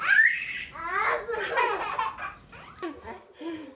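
Babies laughing: loud, high-pitched bursts of infant laughter that trail off about two and a half seconds in into softer, brief baby vocal sounds.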